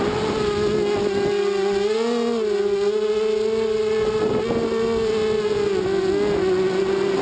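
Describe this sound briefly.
ZMR 250 quadcopter's brushless motors (DYS BE1806 2300KV) spinning Gemfan 5040 props in flight: a loud, steady whine whose pitch wavers up and down with the throttle.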